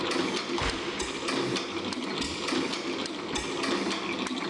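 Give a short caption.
4 HP Watkins stationary gas engine running steadily, with low thumps at uneven intervals over its continuous mechanical clatter.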